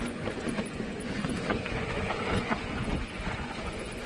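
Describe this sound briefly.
Mountain-bike descent on a gravel trail heard from a helmet camera: wind buffeting the microphone, tyres crunching over the loose surface, and the bike rattling and knocking over bumps.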